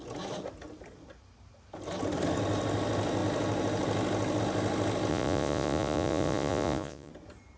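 Computerized sewing machine stitching a seam at a steady, even speed, starting about one and a half seconds in and stopping about five seconds later, after faint rustling of fabric being positioned.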